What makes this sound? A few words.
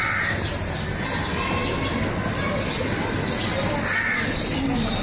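crow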